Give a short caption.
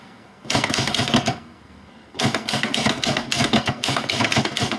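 Freshly serviced Olivetti Lettera 32 manual portable typewriter being typed on: quick runs of key strikes in several bursts, with short pauses between them, as a line of text is typed out.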